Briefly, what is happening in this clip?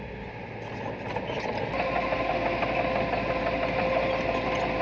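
Diesel engine of earthmoving machinery running steadily with a held whine.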